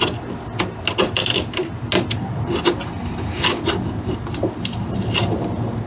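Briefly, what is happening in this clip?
Screwdriver scraping and prying hardened silicone adhesive off the electrolytic capacitors of a vintage Fender amp's doghouse board: a string of irregular scrapes and small clicks.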